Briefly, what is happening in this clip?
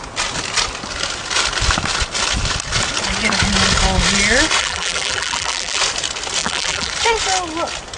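Saltine crackers being crushed by hand into coarse chunks.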